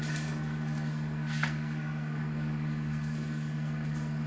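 Steady low hum, with a few faint light clicks of a spoon and small glass bowls being handled.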